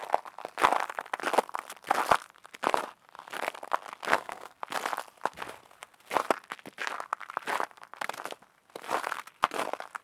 Sound effects > Human sounds and actions
Frozen snow walk
Sounds of walking on frozen snow Zoom H2E